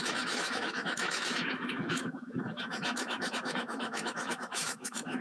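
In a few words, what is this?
pen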